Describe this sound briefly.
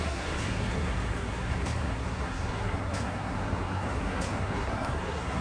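Road traffic on a busy street: cars driving past with a steady low rumble.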